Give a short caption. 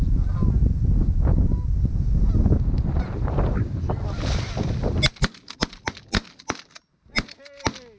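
Goose honks repeating over heavy wind rumble on the microphone.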